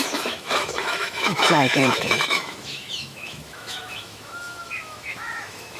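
A metal spatula scrapes and clinks against a clay odu pan as a cooked odupale is lifted out. Birds chirp in the background, with short whistled chirps later on.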